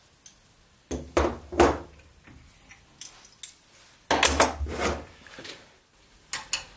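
Metal clamps and hand tools clinking and knocking as they are handled, with two short bursts of clanks about a second in and around four and a half seconds in, and a single clink near the end.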